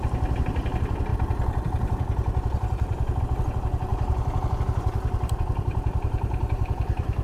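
Motorcycle engine running steadily at low revs with an even, rapid pulse as the bike rolls slowly forward.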